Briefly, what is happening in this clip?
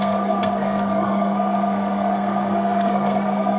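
A kitchen appliance hums steadily, with a low drone and a couple of higher steady tones.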